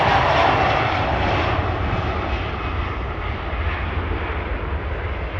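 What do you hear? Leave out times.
Bombardier CRJ regional jet's two rear-mounted General Electric CF34 turbofans at takeoff power during its takeoff roll.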